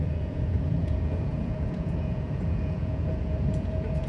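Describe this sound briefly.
Train running.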